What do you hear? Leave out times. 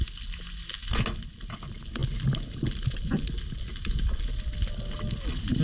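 Underwater reef sound: a constant crackling hiss of snapping shrimp.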